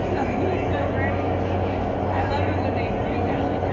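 Indoor skydiving vertical wind tunnel running: a steady rush of air with a low hum, unchanging for the whole stretch, heard through the flight chamber's glass wall while a child flies in the airstream.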